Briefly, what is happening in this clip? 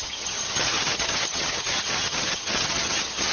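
Cordless drill boring through an aluminum wing spar web and bracket, giving a steady hissy cutting noise.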